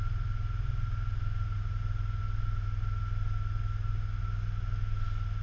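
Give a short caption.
BMW E46 330Ci's 3.0-litre straight-six, fitted with a Bastuck aftermarket exhaust, idling with a steady low rumble in an underground garage.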